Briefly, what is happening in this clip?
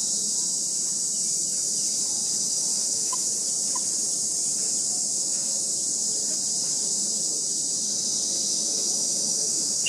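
Steady high-pitched insect chorus, an even shrill hiss that does not change.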